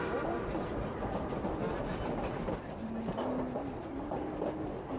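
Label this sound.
steam train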